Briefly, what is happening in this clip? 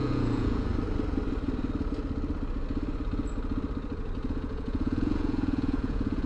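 Motorcycle engine running as the bike is ridden.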